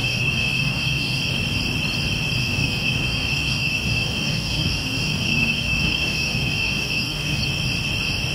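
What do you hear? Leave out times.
Crickets chirring without a break: one continuous high trill and a higher chirp that pulses evenly, over a faint low hum.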